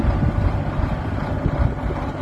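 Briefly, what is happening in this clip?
Diesel engine of a tracked excavator running steadily under load as the machine digs and swings a bucket of earth.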